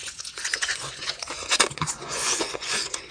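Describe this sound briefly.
Crispy fried chicken drumstick coating crunching as several children bite and chew.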